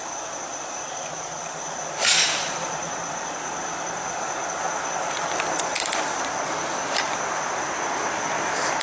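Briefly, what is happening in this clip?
Insects buzzing at one steady high pitch.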